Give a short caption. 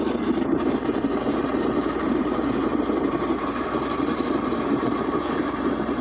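Steady rumbling and rushing noise of vehicles in motion, a road vehicle pacing a steam-hauled passenger train, with no distinct exhaust beat or whistle standing out. It is muffled, as if replayed through a television speaker.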